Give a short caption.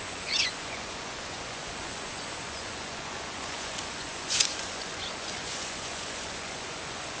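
Hands scrabbling through loose soil and straw mulch, giving soft rustles and scattered crackles over a steady outdoor hiss.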